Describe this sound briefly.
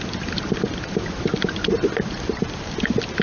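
Muffled underwater clicking and popping from a shallow coral reef pool.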